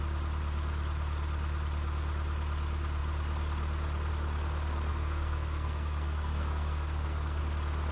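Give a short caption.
A steady low mechanical drone, unchanging in pitch and level throughout.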